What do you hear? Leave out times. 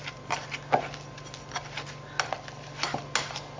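A metal pastry blender knocking and scraping against a white ceramic bowl as pie dough is worked by hand, giving irregular light clinks and taps, about a dozen in all, over a steady low hum.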